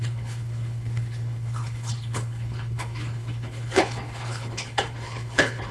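Cardboard food box being handled: faint rustling and tapping, then a few sharp cardboard snaps in the second half as the lid is closed and the box folded, over a steady low hum.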